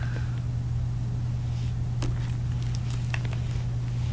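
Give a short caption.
Steady low hum.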